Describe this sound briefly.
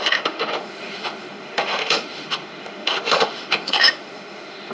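A wrench clinking and clicking against an aluminum AN hose fitting as the fitting is tightened in a vise. The clinks come in three short, irregular runs.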